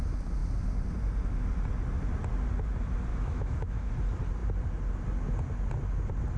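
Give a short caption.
Car driving on a paved road, heard from inside the cabin.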